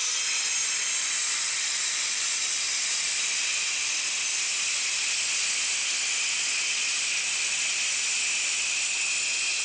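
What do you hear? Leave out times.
Angle grinder cutting through a concrete paving slab: a loud, steady grinding whine with a high ring.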